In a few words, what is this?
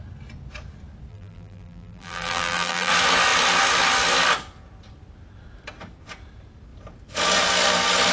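power drill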